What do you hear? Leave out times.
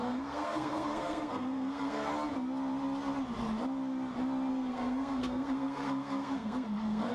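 Naturally aspirated four-cylinder Super1600 engine of an Alfa Romeo MiTo rallycross car, heard from inside the cockpit, revving hard. Its pitch climbs through each gear and drops sharply at every shift or lift, again and again through the lap.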